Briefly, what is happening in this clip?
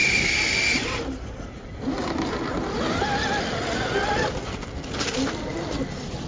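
Small electric motor and gears of a radio-controlled rock crawler whining as it drives, the pitch rising and wavering with throttle and load.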